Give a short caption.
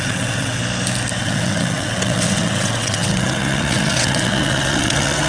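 Land Rover Defender 130's engine pulling at low revs as it drives slowly over rough, rocky ground, its pitch stepping up and down.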